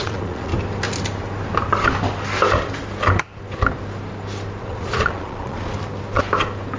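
Chef's knife chopping cooked game-bird meat on a wooden chopping board: irregular knocks of the blade against the wood, over a low steady hum.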